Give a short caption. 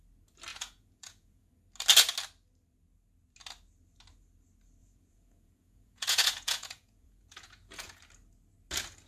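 Toy die-cast truck loaded with marbles being handled: a series of sharp clicks and knocks.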